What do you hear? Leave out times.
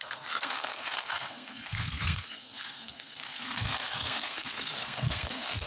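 Rustling and crackling of dry leaves and brush, with dull bumps from the phone being handled, over a steady high hiss.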